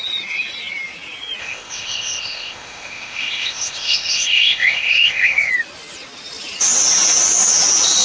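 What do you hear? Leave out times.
Rainforest birds calling in short chirps and falling whistles.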